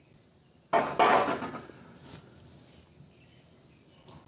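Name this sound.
stirring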